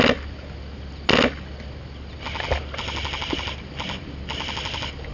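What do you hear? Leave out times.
Airsoft gunfire close by.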